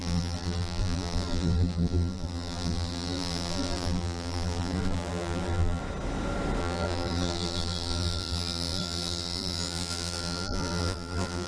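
A train running on the rails with a high-pitched wheel squeal over a low rumble, the squeal growing loudest in the second half.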